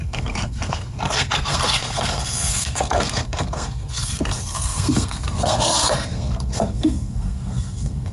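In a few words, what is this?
book page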